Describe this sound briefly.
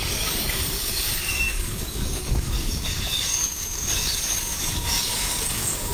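Freight train boxcars rolling past close by on curved track: a steady low rumble and rattle of steel wheels on rail, with thin high-pitched wheel squeals that come and go, the flanges grinding against the rail on the curve.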